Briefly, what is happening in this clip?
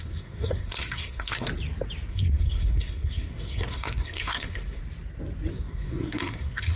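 Water splashing and dripping in a metal washbasin as hands scoop and rub bath water over a baby monkey, in small irregular splashes with a few louder sloshes.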